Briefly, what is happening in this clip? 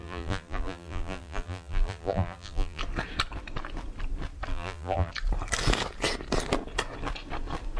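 Close-miked eating: crunchy bites and chewing with dense crackly mouth clicks.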